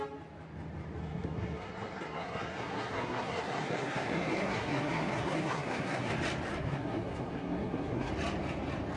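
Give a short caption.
Diesel locomotive's air horn sounding two long blasts.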